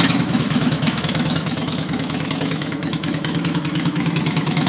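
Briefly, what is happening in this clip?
Harley-Davidson V-twin motorcycle engine running steadily.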